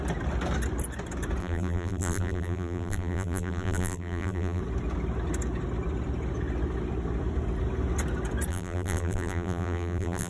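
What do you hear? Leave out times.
Excavator's diesel engine running steadily, with scattered light clicks and rattles over it.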